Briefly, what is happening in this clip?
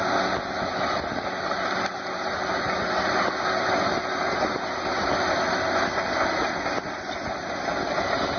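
John Deere crawler bulldozer's diesel engine running steadily under load while it pushes brush and roots with a root rake, with a faint whine that wavers in pitch over the engine noise.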